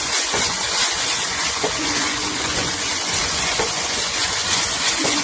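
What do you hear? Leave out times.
Ketchup and chili sauce with garlic, green chilies and curry leaves sizzling steadily in a little hot oil in a nonstick frying pan, stirred with a wooden spatula as the sauce is cooked down dry.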